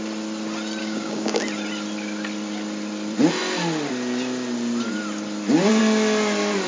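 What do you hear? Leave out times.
Crane's engine running steadily.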